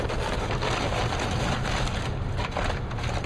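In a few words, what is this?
mortar mix bag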